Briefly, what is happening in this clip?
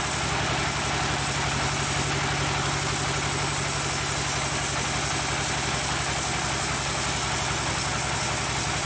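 Band sawmill running, its vertical band-saw blade cutting lengthwise through a hardwood log: a loud, steady machine noise.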